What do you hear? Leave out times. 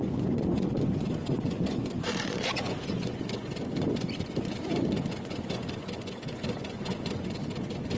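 Small outboard motor on a rubber dinghy running at low speed, a steady rapid chugging that swells briefly a few times.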